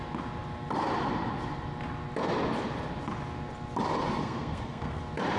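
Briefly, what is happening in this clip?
Tennis balls struck by rackets in a steady rally.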